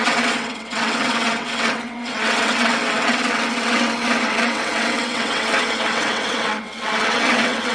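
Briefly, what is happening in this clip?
A flat turning chisel cutting a long, thin wooden spindle on a wood lathe: a continuous loud rasping scrape of shavings being peeled.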